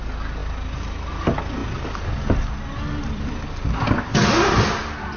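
A car engine idling with a steady low hum. A few light clicks come through, and about four seconds in there is a louder clatter as a car door is pulled open by its outside handle.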